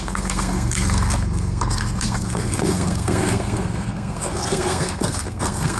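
Hands rummaging through a cardboard box of belongings: plastic bags and paper rustling and crinkling, with scattered light knocks as items shift.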